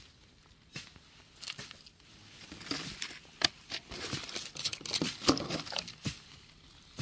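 Dry leaf litter crackling and small stones clicking as a hand sorts through gravel and sets a quartz pebble down on the stony ground. Scattered sharp clicks, with a denser run of crackling from about two and a half to six seconds in.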